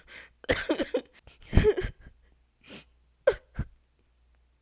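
A man sobbing theatrically in mock grief: a few short, choked gasps and cries, the loudest about two seconds in.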